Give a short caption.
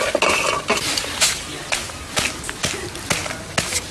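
Wooden pestle pounding chilies in a wooden mortar.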